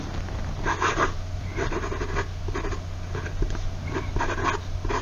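Fountain pen writing on notebook paper: the fine steel nib of a Jinhao Centennial making short, irregular scratching strokes. The nib gives a good amount of feedback without being scratchy.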